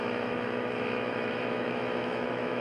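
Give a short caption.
Motorcycle engine running steadily.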